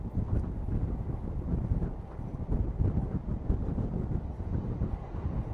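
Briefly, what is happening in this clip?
EMU suburban electric train running, a steady, loud rumble of the carriage and wheels on the track heard from on board, with wind buffeting the microphone.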